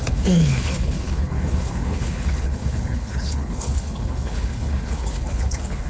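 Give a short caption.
Steady low hum of a car cabin.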